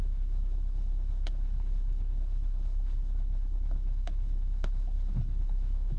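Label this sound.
diesel engine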